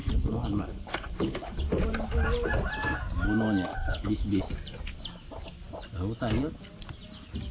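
Chickens clucking on a farm, with a rooster crowing around the middle. High, repeated chirps and a few light clicks run underneath.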